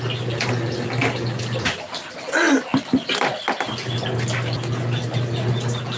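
Twin-tub washing machine running with a steady low hum that stops about one and a half seconds in and starts again about two seconds later. In the pause come water splashes and a few sharp knocks, the loudest of them about two and a half seconds in.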